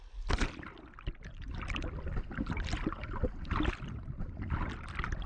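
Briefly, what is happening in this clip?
Pool water churned by a swimmer, heard through a camera moving in and out of the water: a constant low rumble of sloshing and bubbling with many sharp splashes and knocks, broken by a few short quieter gaps.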